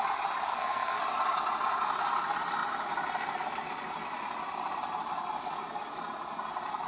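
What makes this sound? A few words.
model train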